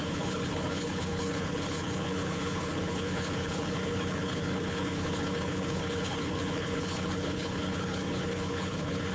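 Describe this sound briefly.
Ferry's engine running steadily while under way: an even, unchanging drone made of several steady tones.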